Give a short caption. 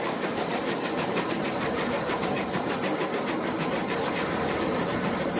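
Bulleid West Country class Light Pacific steam locomotive, a three-cylinder engine, working a train with a fast, steady beat of exhaust, along with hiss and the clatter of carriage wheels on the rails. It is heard close up from an open window of the leading carriage.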